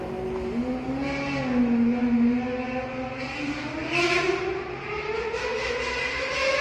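High-revving V12 race-car engine accelerating hard. Its pitch is held steady for about a second, then climbs through the gears, dropping at an upshift about halfway through and again near the end.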